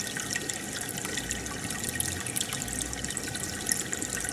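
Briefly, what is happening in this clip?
Aquarium water bubbling steadily, a stream of air bubbles rising and breaking at the surface with a fine, constant trickle and crackle.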